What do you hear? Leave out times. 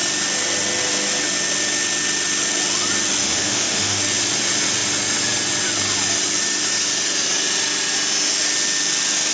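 4.5 kW spindle of a CNC router running at high speed, its bit routing a profiled groove into a wooden board: a steady high whine over a continuous hiss of cutting.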